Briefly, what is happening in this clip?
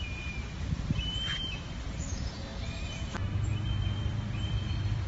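Outdoor background with birds calling in short, thin whistled notes, a few at a time.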